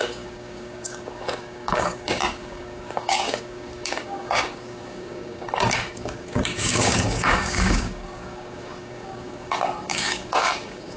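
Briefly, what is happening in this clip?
Close-up eating sounds of a man chewing adobo-cooked field frog with his hands, mixed with the clatter of plates and a plastic bowl being handled.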